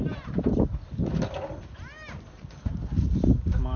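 A few short, high-pitched animal calls that rise and fall in pitch, the clearest about two seconds in, over rumbling gusts of wind on the microphone.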